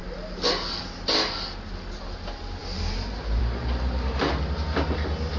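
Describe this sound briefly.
Diesel train's engine running with a steady low hum.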